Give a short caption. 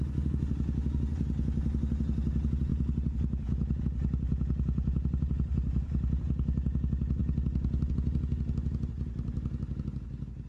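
Motorcycle engine running steadily, with no revving.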